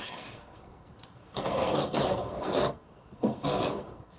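Gerber blade cutting through packing tape along the seams of a cardboard box, in two strokes: a longer one about one and a half seconds in and a shorter one near the end.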